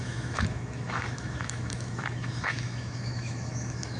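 A few light, scattered clicks and taps over a steady low hum, the sharpest click coming near the end.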